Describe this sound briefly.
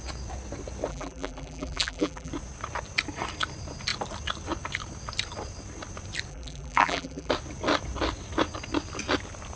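Close-miked chewing and mouth sounds of a person eating egg chow mein noodles: many short, sharp clicks. A metal fork scrapes and clinks on the plate between mouthfuls.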